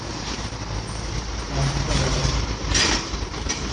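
Steady low rumble of outdoor street noise, with a brief low hum about two seconds in and a short scuffing noise near three seconds.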